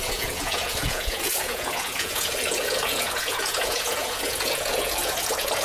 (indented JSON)
{
  "title": "Espace culturel Assens, Brunnen",
  "date": "2011-10-02 12:38:00",
  "description": "Espace culturel Assens, alter Brunnengeschichten neben zeitgenössischer Kunst.",
  "latitude": "46.61",
  "longitude": "6.63",
  "altitude": "646",
  "timezone": "Europe/Zurich"
}